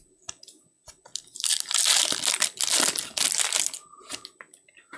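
Foil trading-card pack wrapper being torn open and peeled off the cards: a few light clicks, then a dense run of crinkling for about two seconds from about one and a half seconds in.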